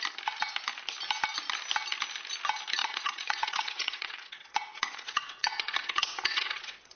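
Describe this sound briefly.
Wooden Marble Machine 2.1 running: a dense, continuous clatter of glass marbles rolling, clicking and dropping onto wood and metal parts.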